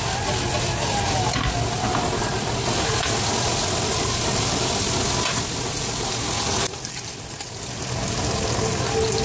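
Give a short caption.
Sliced onions and ham sizzling in a frying pan while a metal spoon stirs them.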